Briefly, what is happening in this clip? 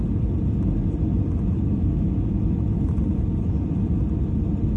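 Jet airliner cabin noise heard from a window seat during the approach: a loud, steady, even rumble of engines and airflow, with a faint steady hum above it.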